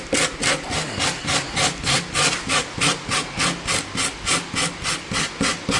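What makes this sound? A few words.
rasp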